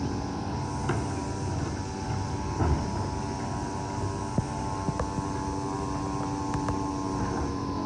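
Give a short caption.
Automated side-loader garbage truck's diesel engine running as its arm picks up and empties a trash cart.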